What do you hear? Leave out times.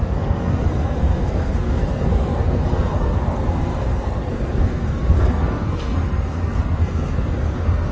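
Steady low rumble of a moving vehicle, heard from inside the cabin.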